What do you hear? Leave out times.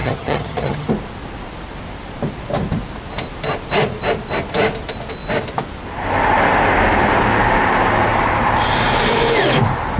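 Cordless drill driver working on screws in wood.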